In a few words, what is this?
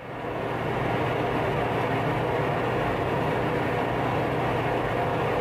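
background noise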